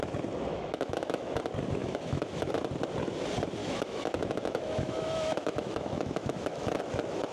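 Fireworks display: a dense, unbroken run of overlapping bangs and crackles.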